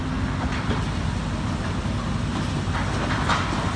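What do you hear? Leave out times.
Demolition site machinery running with a steady low rumble.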